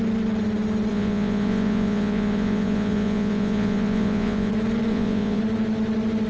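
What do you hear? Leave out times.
Motor and propeller of a radio-controlled camera aircraft in flight: a steady, loud whine that dips slightly in pitch a few times as the throttle changes.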